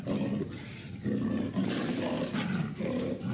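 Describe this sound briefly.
Big cat growling and roaring, a run of rough calls with short breaks, given as a leopard's.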